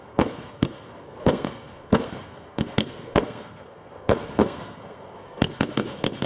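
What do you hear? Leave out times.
A 100-shot, 1-inch firework cake firing shot after shot.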